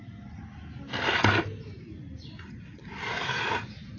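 Moss rose (portulaca) plants being pulled and torn by hand in a pot: two bursts of rustling and tearing of the fleshy stems and leaves, about two seconds apart.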